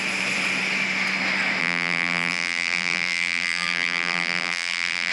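Steady machinery din of a hydraulic riveting assembly line for vehicle frames, with a constant low hum under a high hiss and one brief knock about five seconds in.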